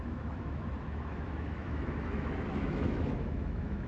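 Street traffic: a vehicle passing on the road, its noise swelling to a peak about two and a half seconds in and fading, over a steady low rumble.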